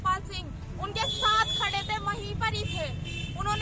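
Mostly speech: a woman talking excitedly, over a steady low rumble of street traffic.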